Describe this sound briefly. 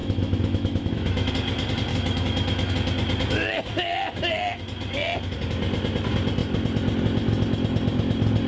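Honda NSR 125 R's single-cylinder two-stroke engine idling steadily, run to warm the oil before it is drained.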